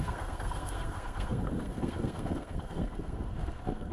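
Motorcycle engine running while riding, with wind buffeting the microphone in a continuous low rumble.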